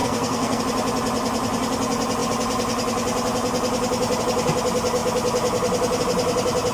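Homemade used-oil burner stove running under a pot: a steady hum with a fast, even pulsing, growing a little louder about halfway through.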